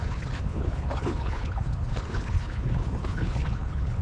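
Paddle strokes from a kayak on calm water: the blades dipping and splashing, with a steady low rumble of wind on the microphone.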